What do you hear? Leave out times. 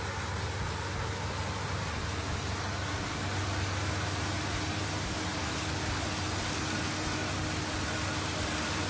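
Yanmar YH590 combine harvester working through rice, its diesel engine and threshing machinery giving a steady, loud drone with a low hum underneath.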